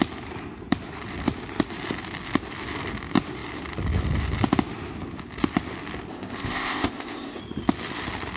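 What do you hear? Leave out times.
Aerial fireworks display.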